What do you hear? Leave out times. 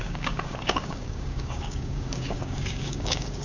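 Close-miked biting and chewing of cheesy corn-topped pizza: soft bites into the crust and wet, sticky chewing with many small irregular clicks and crackles.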